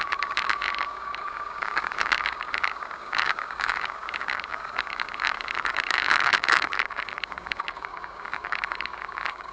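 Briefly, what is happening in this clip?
1/10-scale RC monster truck driving over dirt and gravel, heard from a camera mounted on it: a steady high whine that slowly rises in pitch, with constant crackling and rattling clicks from the wheels and chassis.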